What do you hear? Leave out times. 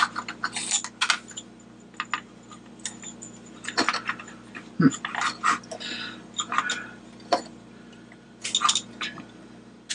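Hands working a plastic flashlight body by hand: irregular small clicks, taps, clinks and scrapes as a 9-volt battery and its wires are pushed and jiggled into the handle.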